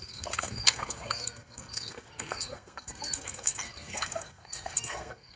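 A German Shorthaired Pointer running and wheeling on grass: quick scuffling footfalls and rustles. Behind them a high chirp falls in pitch and repeats about twice a second.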